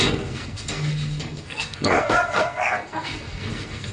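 Large dogs barking from their kennels at feeding time, a few barks with gaps between them.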